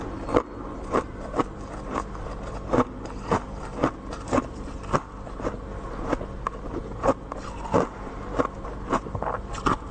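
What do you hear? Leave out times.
Packed freezer frost being bitten and chewed.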